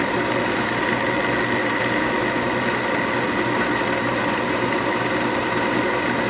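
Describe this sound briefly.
Wood lathe motor running steadily with a constant whine, spinning a snakewood pen blank on its mandrel while it is hand-sanded with sandpaper.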